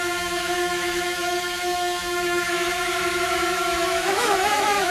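DJI Mini 2 quadcopter with propeller guards fitted, hovering: its propellers make a steady whine of several held tones.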